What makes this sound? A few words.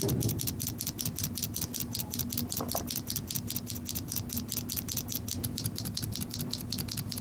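keyboard switch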